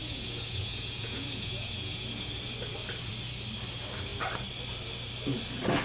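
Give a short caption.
Steady high-pitched background hiss over a low steady hum.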